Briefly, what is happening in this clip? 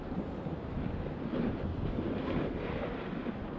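Wind rushing over an action camera's microphone while sliding downhill on snow, with repeated swells of edges scraping across the packed snow.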